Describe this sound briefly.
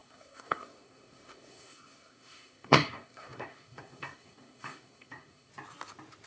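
Steel coil spring and plastic chain brake parts of a Husqvarna 55 chainsaw's chain guard being handled and fitted: scattered small clicks and rattles.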